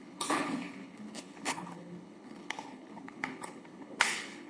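Plastic clicks and knocks as a smartphone and a small clip are fitted into a FOTRIC 220 thermal camera's phone holder: a few sharp clicks, the loudest near the end.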